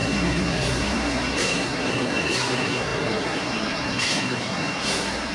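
A low steady mechanical rumble that eases off about one and a half seconds in, with a thin high whine and a few soft scuffs over it.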